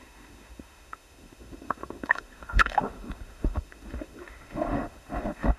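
Sea water sloshing and gurgling against a camera held at the surface, with irregular muffled thumps as it dips in and out of the waves. Quiet at first, busier and louder from about one and a half seconds in.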